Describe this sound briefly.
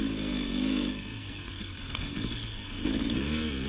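KTM 300 two-stroke dirt bike engine revving up and down over and over as the throttle is worked.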